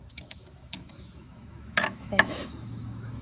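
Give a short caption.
Thinning shears snipping through a dog's foot fur.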